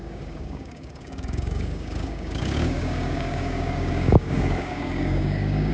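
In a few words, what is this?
truck engine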